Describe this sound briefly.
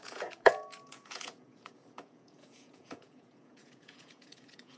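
Small hard clicks and clinks of oil pastel sticks being picked up, handled and set back in their plastic tray.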